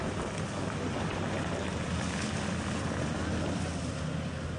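Toyota Land Cruiser 80-series engine running steadily under load as the 4WD crawls through a deep muddy rut.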